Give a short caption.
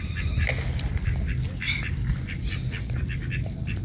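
Rock pigeons and a mallard hen feeding on scattered food on grass: many short pecking clicks and scuffles, with now and then a duck quack and a few short high chirps. A steady low rumble runs underneath.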